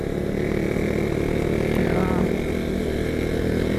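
Honda motorcycle engine running steadily at cruising speed while it is ridden, heard close up from the handlebars.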